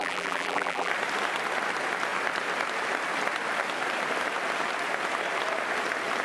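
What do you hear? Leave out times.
Large crowd applauding steadily and without a break.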